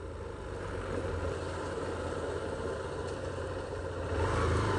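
Motorcycle engine running steadily under way, with road and wind noise; it grows louder about four seconds in. The bike is a Hero Hunk, a single-cylinder commuter motorcycle.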